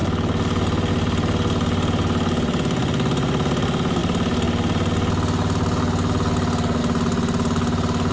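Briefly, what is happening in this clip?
Red single-cylinder stationary diesel engine running steadily under load, belt-driving a meat grinder as meat is fed through it.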